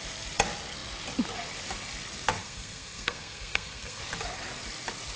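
Diced tomatoes sizzling in oil in a frying pan, with a metal spoon clicking and scraping against the pan now and then as they are stirred.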